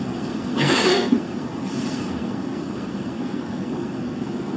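A cigarette smoker's short, breathy exhale about a second in, ending in a small click, over a steady low background rumble.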